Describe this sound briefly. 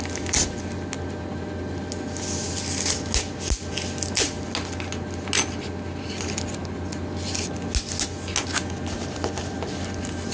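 Plastic shrink-wrap on a card pack being picked at and torn open by hand: scattered sharp crinkles and clicks, a few louder snaps, and short bursts of rustling.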